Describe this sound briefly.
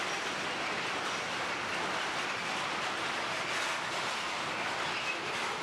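Freight wagons carrying lorry semi-trailers rolling past: loud steady wheel-on-rail noise with clickety-clack over the rail joints.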